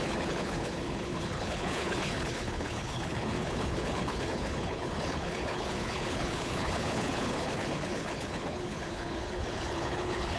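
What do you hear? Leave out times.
Covered hopper cars of a freight train rolling past at high speed: a loud, steady rumble and rattle of steel wheels on rail, with a steady humming tone running through much of it.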